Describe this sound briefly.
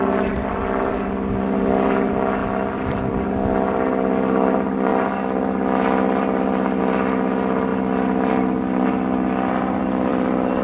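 Vintage biplane's piston engine and propeller droning steadily as the plane comes in low and lands.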